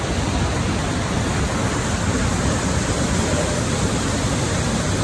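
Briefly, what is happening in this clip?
A 20-metre waterfall, the Cascada de Texolo, plunging into its pool: a steady, dense rush of falling water.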